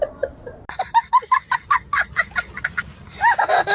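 High-pitched laughter. About a second in comes a quick run of short 'ha' sounds, about five a second, and near the end a louder, longer laugh.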